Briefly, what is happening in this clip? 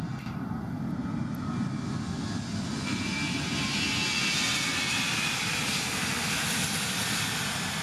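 Jet airliner's engines at high power as it moves along the runway.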